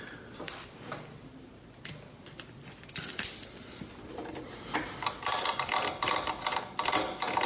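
Small hand ratchet driver clicking as it tightens the screws of a sewing machine's metal throat plate. There are scattered clicks at first, then dense runs of rapid ticking in the second half.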